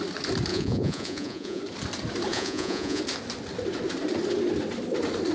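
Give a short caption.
Manbij domestic pigeons cooing steadily, many voices overlapping without a break.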